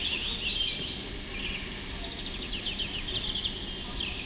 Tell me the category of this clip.
Soundscapes > Nature